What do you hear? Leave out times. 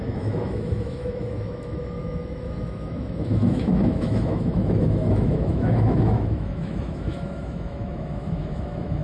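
JR West 321 series electric train running, heard inside motor car KuMoHa 321-8: the Toyo Denki IGBT-VVVF inverter and traction motors whine in tones that rise slowly as the train gathers speed.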